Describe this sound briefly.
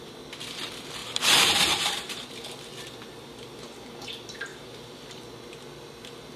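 Water splashing and dripping in a bowl as a pomegranate is pulled apart under water to free its seeds, in scattered small splashes and clicks.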